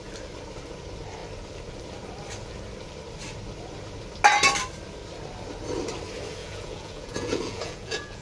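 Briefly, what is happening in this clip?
Steel ladle stirring and knocking in an aluminium pot of potatoes and chicken in curry gravy.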